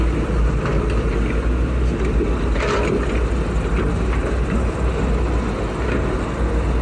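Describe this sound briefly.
Caterpillar hydraulic excavators working together, their diesel engines running steadily with a low rumble, broken by occasional knocks and cracks of buckets digging and dumping mud and soil.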